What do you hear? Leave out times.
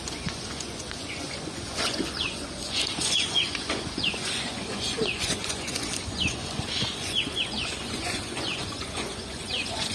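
Small birds chirping in short calls, repeated in little groups of two to four.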